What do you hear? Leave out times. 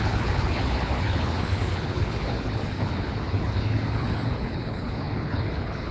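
Steady outdoor background noise, an even hiss with a low rumble beneath, with faint high chirps now and then.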